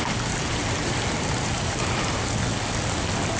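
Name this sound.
airsoft gun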